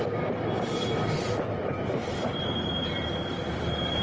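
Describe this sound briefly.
A diesel passenger train's horn sounds for a grade crossing: two short blasts.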